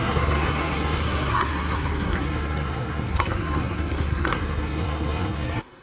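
Hot water pouring from a kettle into a mug over a steady, low engine-like hum. A few small clinks sound along the way. The hum cuts off abruptly near the end, leaving faint open-air background.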